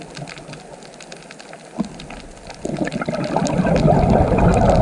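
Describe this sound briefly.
Underwater bubbling from a scuba diver's regulator exhaust as the diver breathes out.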